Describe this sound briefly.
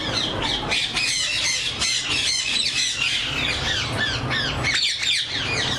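Many caged ringneck and Alexandrine parakeets squawking and chattering at once, a dense, unbroken chorus of short shrill calls over a low steady hum.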